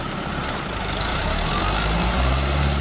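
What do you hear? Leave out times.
Fiat tractor's diesel engine working under load.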